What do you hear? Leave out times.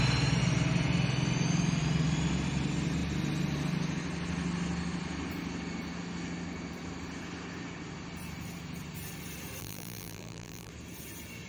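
Two DB class 218 diesel-hydraulic locomotives with MTU 12V 956 TB 11 engines pulling away under power with an Intercity train. A deep engine rumble carries high whines that rise in pitch as they accelerate past.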